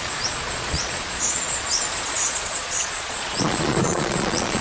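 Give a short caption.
Steady rain with thunder.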